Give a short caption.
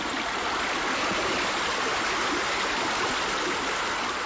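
Steady rushing of running water.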